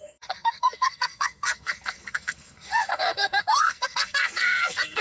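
A young boy laughing hard: a quick run of short, high-pitched 'ha-ha' bursts, then from about three seconds in longer, louder laughs that rise in pitch.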